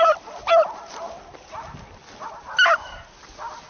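Beagle barking: two barks about half a second apart, then a third about two seconds later, with fainter barks between.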